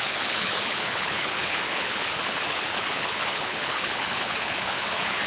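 Waterfall tumbling down a staircase of rock ledges: a steady rush of falling water that cuts off suddenly at the very end.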